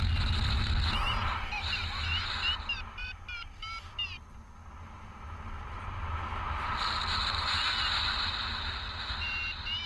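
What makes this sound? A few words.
wind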